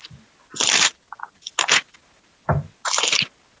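A few short, dry rustling crunches about a second apart, with silence between them: handling noise near the microphone while the verse is being looked up.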